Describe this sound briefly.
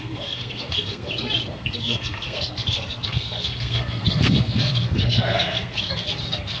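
Many small birds chirping and twittering without a break, over the scrapes and knocks of a small hand trowel working soil around a newly planted sapling.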